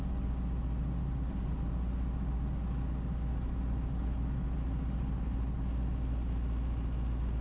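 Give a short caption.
1932 Ford Model B's four-cylinder flathead engine running at a steady cruise, heard from inside the cabin with road noise and a deep, steady rumble.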